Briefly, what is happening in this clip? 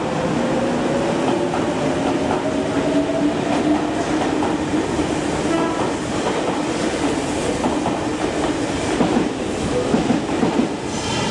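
Meitetsu red-and-white limited-express electric train pulling out of an underground platform: a steady rumble of wheels on rail with clickety-clack.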